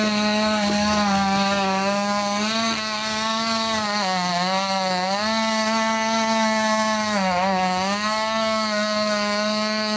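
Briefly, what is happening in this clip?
Proyama gasoline chainsaw running with a wavering pitch.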